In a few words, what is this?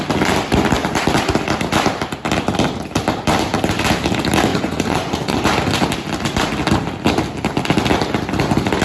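firecrackers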